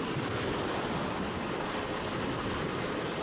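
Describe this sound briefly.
Wind noise buffeting the microphone outdoors: a steady rushing hiss with no clear animal calls or voices.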